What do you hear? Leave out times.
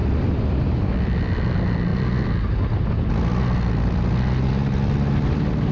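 The 10-litre engine of a 1914 Peugeot Indy 500 race car special running hard under load, heard from on board. The revs climb and fall back several times.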